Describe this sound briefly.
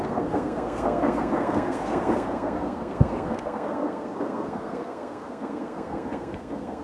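Rumble of a train rolling on rails: new KiHa 5000 diesel railcars being hauled by a DE10 diesel locomotive, fading as the train moves away.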